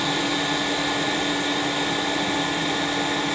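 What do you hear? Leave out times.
Atten ST-862D hot air rework station's blower fan running at full airflow: a steady rush of air with a high-pitched whine.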